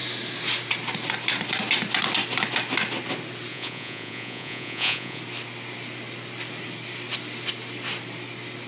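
Small dog scratching and nosing at the edge of a low stand on carpet while trying to reach treats hidden underneath: a quick run of clicks and scrapes for about two seconds, then one louder scrape about five seconds in, and a few faint ticks after.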